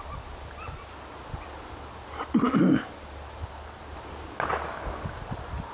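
Shotguns firing: a quick pair of shots about two and a half seconds in, then a fainter single shot about two seconds later.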